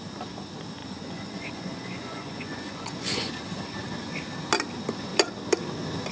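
A person eating roasted chicken by hand: chewing and mouth noises over a steady room hum, with a short smacking burst about three seconds in and three sharp clicks a little later.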